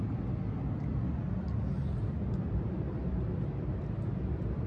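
Yanmar L48V single-cylinder air-cooled diesel engine running steadily with a low, even rumble.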